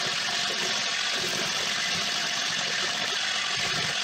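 Bench grinder motor running with a steady whir, with a steel chisel being ground against its spinning abrasive wheel.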